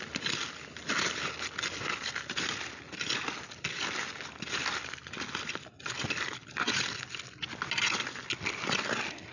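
Hand scraping and clearing dead leaves and gritty soil from the forest floor: irregular crunchy rustling and scratching strokes.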